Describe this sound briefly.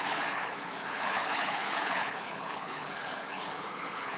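Handheld gas cartridge blowtorch burning with a steady hiss, its flame played over a steel blade, swelling and easing slightly as the torch moves.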